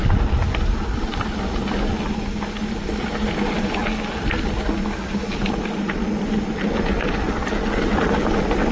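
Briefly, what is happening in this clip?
Mountain bike rolling fast on a gravel forest track: steady tyre noise and rattle.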